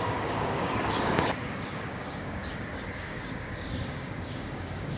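Small birds chirping repeatedly in short, high, falling notes over steady outdoor background noise; a rushing noise cuts off abruptly about one and a half seconds in.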